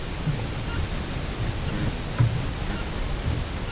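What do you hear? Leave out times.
An insect's continuous high-pitched trill, one steady unbroken note, with faint low rustling and soft thumps underneath.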